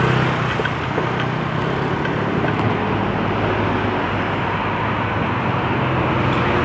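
Steady street traffic noise: a continuous wash of cars and engines running on the road.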